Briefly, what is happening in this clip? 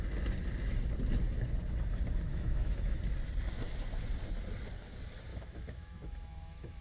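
Pickup truck being driven slowly over rough grassy ground, heard from inside the cab: a steady low rumble of engine and tyres with small knocks and jolts.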